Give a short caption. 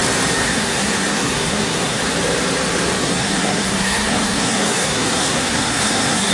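Okamoto OGM-820UST universal cylindrical grinder running under power: a steady machine hum over an even hiss, with a few faint constant tones and no change in speed.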